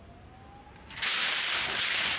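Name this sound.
blower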